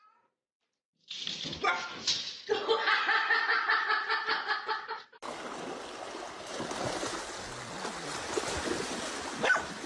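An animal's loud, drawn-out, pulsing vocal call lasting about four seconds. After a sudden break it gives way to the steady rush of a shallow stream, with one sharp click near the end.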